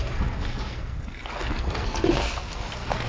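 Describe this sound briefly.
Steady wind rumble on the microphone, with small splashes and scattered crunching clicks as a hooked nurse shark is drawn through the shallows onto a gravelly, rocky shore.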